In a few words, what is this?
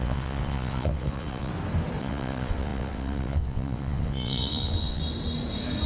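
background noise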